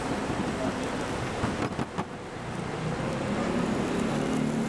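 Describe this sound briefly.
Steady street traffic noise, with roti dough sizzling as it fries in oil on a flat griddle and occasional clicks of a metal spatula.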